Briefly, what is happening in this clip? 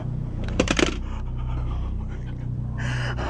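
A man panting and gasping in distress.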